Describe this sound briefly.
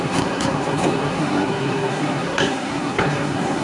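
A knife chopping on a cutting board.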